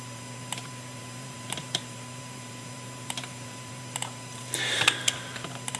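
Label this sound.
computer keyboard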